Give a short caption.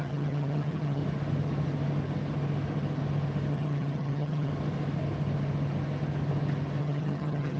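Indesit IDC8T3 8 kg condenser tumble dryer running mid-cycle: a steady motor hum with the even rumble of the turning drum and fan, unchanging throughout.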